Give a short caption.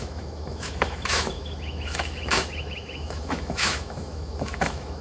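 A steel shovel scraping into a pile of shellrock fill and tossing scoops into a plastic wheelbarrow tipped on its nose.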